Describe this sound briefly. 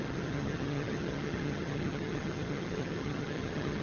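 Steady low hum of an idling fire engine's motor, unchanging throughout.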